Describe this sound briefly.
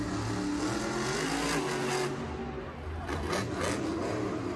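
Monster truck's supercharged V8 engine revving up and down over and over as the truck drives on the arena's dirt floor.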